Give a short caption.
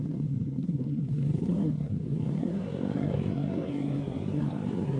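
Small motorcycle engine revving hard under heavy load, its pitch rising and falling repeatedly as the sack-laden bike is forced through deep mud.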